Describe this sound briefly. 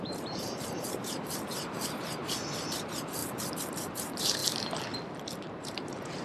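Fingers rubbing salve into the coarse hair of a horse's lower leg.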